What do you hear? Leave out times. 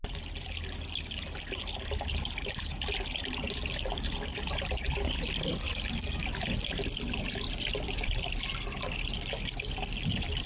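Water trickling and splashing in a garden pond: a steady patter of fine drips that grows gradually louder.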